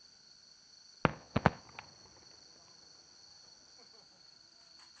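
Aerial firework shells booming: three loud bangs in quick succession about a second in, then a smaller one. A steady high chirring of insects runs underneath.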